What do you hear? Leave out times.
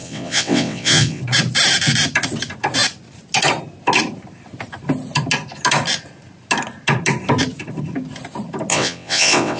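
Irregular metallic clicks and knocks, some in quick little clusters, from hand tools and parts being worked on a rear disc brake caliper and its mounting bracket.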